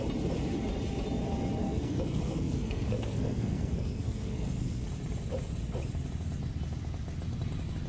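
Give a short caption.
Electric commuter train passing close by: a steady, loud running noise of the wheels on the rails.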